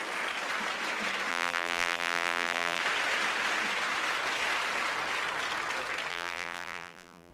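Studio audience applauding, loud and sustained, then dying away about six and a half seconds in.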